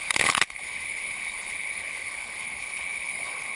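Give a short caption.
Steady rush of water pouring over a FlowRider sheet-wave machine's riding surface.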